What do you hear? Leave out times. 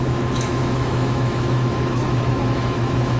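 Passenger ferry's engines running steadily under way: a loud, constant drone with a low hum.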